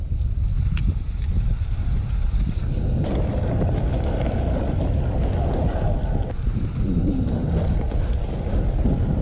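Wind buffeting the microphone of a bike-mounted action camera, with mountain-bike tyres rumbling over a dry dirt singletrack. The rumble is steady and heavy in the low end, shifts abruptly twice, and has one small click about half a second in.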